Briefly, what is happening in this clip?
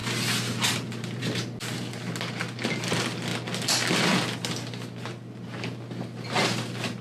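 Cardboard packing and styrofoam blocks being handled and shifted while unboxing, with plastic wrap rustling.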